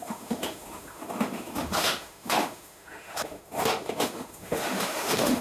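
Packing tape on a cardboard box being slit and scraped open with a blade, in a string of short, scratchy strokes.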